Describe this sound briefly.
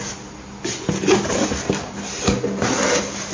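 Cardboard shipping box being opened and handled by hand: scattered scrapes, rustles and light knocks of cardboard flaps and the papers inside.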